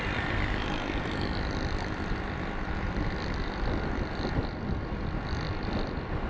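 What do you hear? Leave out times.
Riding a motorcycle on a city road: the engine and tyre noise run under heavy wind rushing over the microphone, with traffic around.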